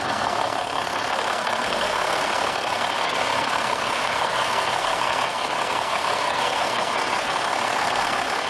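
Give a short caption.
Cummins N14 14-litre inline-six turbo diesel in a 1998 Freightliner FLD120 semi truck, idling steadily.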